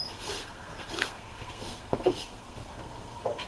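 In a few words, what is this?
brush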